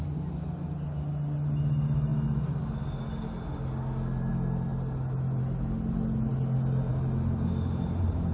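Deep, rumbling ambient drone from a light-projection show's soundtrack. Held low tones shift in pitch every few seconds, with faint high tones drifting above.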